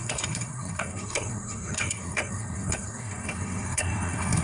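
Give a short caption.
Drum brake's star-wheel adjuster being turned with a flat tool through the hole in the backing plate, clicking tooth by tooth.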